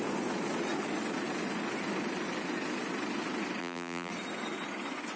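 Rice (paddy) harvesting machine running: its engine and threshing machinery make a steady mechanical noise that grows slowly quieter toward the end.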